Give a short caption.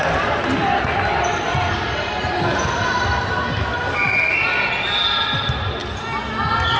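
Volleyball being played in a large echoing gym: players' and spectators' voices, short high squeaks of shoes on the hardwood court, and a few sharp ball hits.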